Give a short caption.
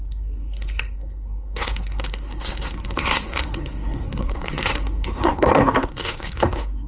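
Cardboard box and plastic wrapping being opened and handled: rustling, tearing and crinkling with many sharp taps and clicks.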